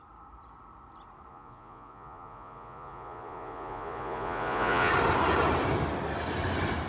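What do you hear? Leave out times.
A Trenitalia Intercity train of electric locomotive and coaches approaching and passing at speed. First a faint rising hum in the rails.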